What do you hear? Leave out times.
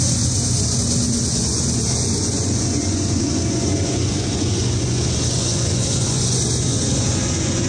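Several diesel locomotives at the head of a Norfolk Southern freight train running past close by, a loud steady engine drone.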